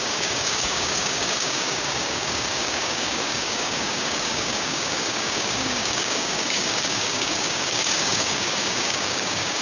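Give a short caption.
Steady rushing of water, an even hiss with no pitch to it, with a few short rustles and footfalls from people climbing down a steep leaf-littered trail.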